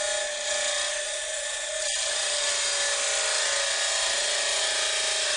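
High-speed abrasive wheel on a 1700 RPM Baldor buffer motor grinding the profile of a steel knife blank: a steady grinding hiss over an even whine, a little louder from about two seconds in. The blade is fed slowly so the wheel is never put in a bind.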